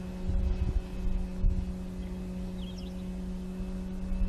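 Steady hum of a brushless electric motor and propeller on a 2100 mm CMPro Cessna 182 Skylane RC model in flight, with wind gusting on the microphone.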